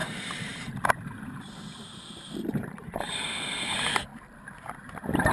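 Scuba regulator breathing heard through an underwater camera housing: noisy, bubbling surges that swell and fade every few seconds, loudest near the start and near the end. There is a sharp click about a second in.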